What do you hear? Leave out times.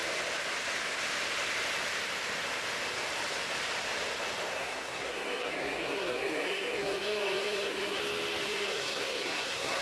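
O-scale three-rail model steam locomotive's sound system.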